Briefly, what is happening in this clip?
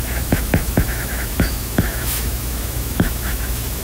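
Stylus tip tapping on a tablet's glass screen while handwriting.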